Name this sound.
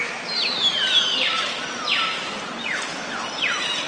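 monkey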